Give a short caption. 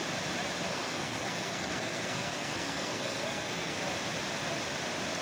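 Muddy water gushing out of a large culvert pipe and pouring over rocks: a steady rushing noise.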